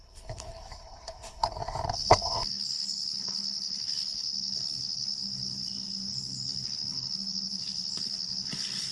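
Insects trilling in a steady, high-pitched chorus. The first couple of seconds hold rustling handling noise that ends in a sharp click.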